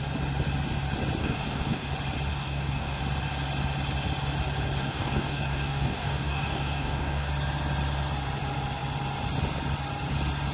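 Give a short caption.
Diesel engines of a dump truck and a small crawler dozer running steadily while the truck's raised bed tips out a load of sand.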